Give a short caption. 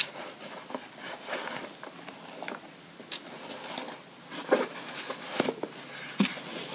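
Hands handling a new Converse Chuck Taylor II low-top canvas sneaker and its packing paper in a cardboard box: irregular rustling and crinkling with occasional light taps.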